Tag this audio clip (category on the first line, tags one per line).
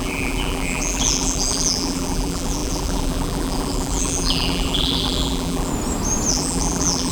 Soundscapes > Nature
sound-installation
natural-soundscape
phenological-recording
alice-holt-forest
weather-data
data-to-sound
nature
field-recording
raspberry-pi
Dendrophone
artistic-intervention
soundscape
modified-soundscape